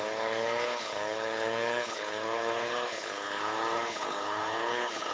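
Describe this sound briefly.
Powermate 070 two-stroke chainsaw running under load as it rip-cuts a log lengthwise into lumber.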